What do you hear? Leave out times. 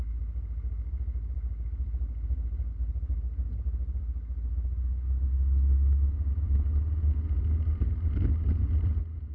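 Jodel DR1050 light aircraft's piston engine and propeller at takeoff power during the takeoff roll, heard from inside the cockpit.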